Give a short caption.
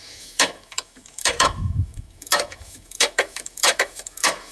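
Ratchet wrench clicking in short, irregular strokes as a nut is worked on.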